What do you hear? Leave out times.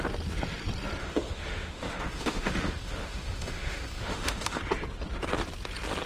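Mountain bike riding over rough singletrack: steady tyre and trail noise with a low rumble, and frequent clicks and knocks as the bike goes over bumps.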